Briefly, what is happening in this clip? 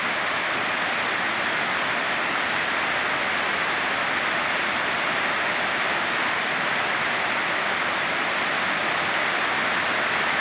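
Heavy rain pouring down in a steady, even rush that neither builds nor eases.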